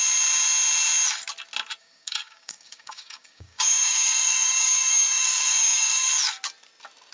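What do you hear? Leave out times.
Colchester Student lathe cutting an aluminium bar.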